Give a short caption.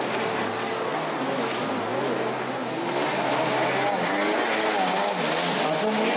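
Jet ski engines revving, their pitches rising and falling and overlapping over a rushing haze.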